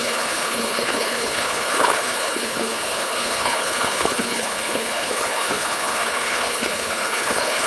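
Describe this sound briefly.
Electric hand mixer running steadily, its twin beaters creaming butter and sugar in a stainless steel bowl, with scattered light clicks.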